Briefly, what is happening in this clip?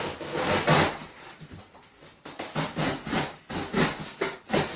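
Cardboard of a large shipping box being worked and pulled open by hand: a run of irregular scratchy rasps and scrapes of cardboard rubbing and tearing, with louder bursts early on and again late on.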